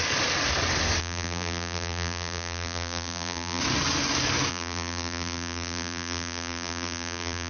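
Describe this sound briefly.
Fish vorta sizzling as it dry-fries in a black wok over a turned-up gas flame, being browned and crisped, stirred now and then.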